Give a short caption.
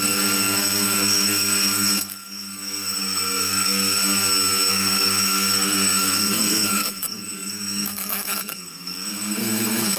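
Small quadcopter drone's propellers and motors whirring with a steady high whine, heard from the drone's own camera.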